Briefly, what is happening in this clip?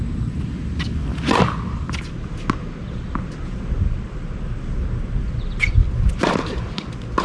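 Tennis balls struck by rackets and bouncing on a hard court during a practice rally.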